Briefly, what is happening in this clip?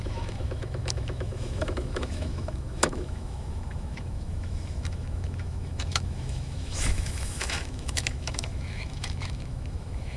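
Fishing reel and rod gear clicking and rattling in the hands, a scatter of small sharp clicks over a steady low hum.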